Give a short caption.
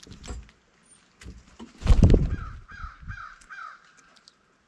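Blue jays feeding at a bird feeder.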